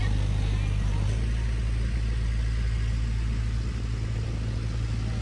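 Motorboat engine running steadily at cruising speed, heard from aboard, its low drone stepping slightly higher in pitch about a second in.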